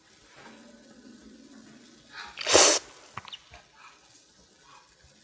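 Close-miked eating sounds from a person eating porridge: soft mouth noises, then a short loud breathy burst about two and a half seconds in, like a sharp slurp, blow or sneeze, followed by a few light clicks.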